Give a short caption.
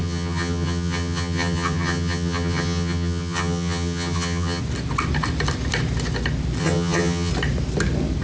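Small metal clicks and ticks of a screwdriver and small parts being worked inside an open pneumatic positioner housing.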